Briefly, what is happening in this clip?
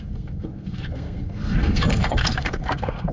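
A freshly landed ribbonfish being handled and unhooked at the boat's side: scattered sharp clicks and knocks.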